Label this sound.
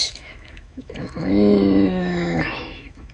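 humming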